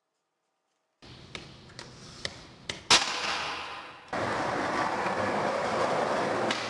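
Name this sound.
impacts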